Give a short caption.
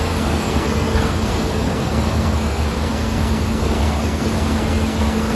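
Passenger ferry under way: a steady rush of wind and churning water with a low engine hum holding one pitch underneath, wind buffeting the microphone.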